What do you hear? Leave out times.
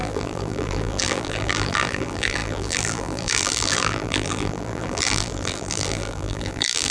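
Eating loaded nachos close to the microphone: scattered small clicks and crackles as chips are picked through.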